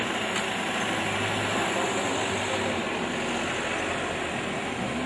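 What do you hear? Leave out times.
Motor vehicle engine running at low speed, under a steady, even rushing noise.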